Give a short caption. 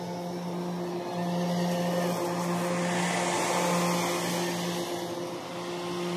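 Battery-powered Ego zero-turn mower cutting grass.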